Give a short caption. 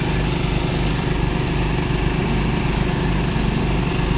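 Small petrol engine of an abrasive rail-cutting saw running steadily, its disc grinding through a steel rail, with a hiss over the engine hum.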